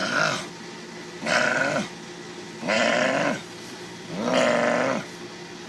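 Baby striped skunk calling four times, about a second and a half apart, each call lasting under a second and rising then falling in pitch.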